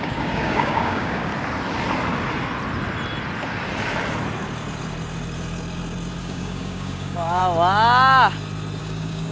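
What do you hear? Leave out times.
Busy city street traffic noise.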